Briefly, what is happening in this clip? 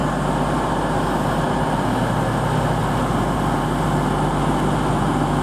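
Class 222 Meridian diesel multiple unit standing at the platform, its underfloor Cummins diesel engines idling with a steady low drone.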